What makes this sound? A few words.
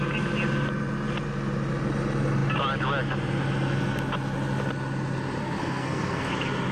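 engine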